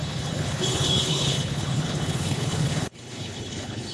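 Road traffic noise in a jam, heard from a scooter: a steady low rumble of engines, with a horn sounding briefly about a second in. About three seconds in the sound breaks off sharply, and quieter street noise follows.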